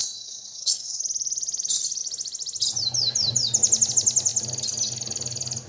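Domestic canary singing: fast, high trills of rapidly repeated notes, with a few quick falling notes about three seconds in, then a longer trill that stops near the end.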